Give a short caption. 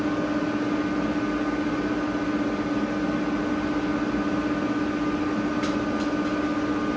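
Steady machine hum with a few constant tones.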